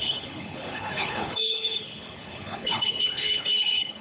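Vehicle horns honking over the voices of a crowd in the street: one honk fading just after the start, a short one about one and a half seconds in, and a longer one from about three seconds in to the end.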